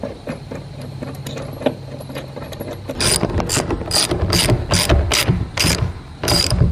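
Hand ratchet wrench clicking in quick back-and-forth strokes, about ten of them, starting about three seconds in, as it tightens the nuts on a steel caster wheel's mounting plate.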